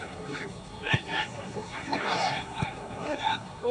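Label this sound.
players shouting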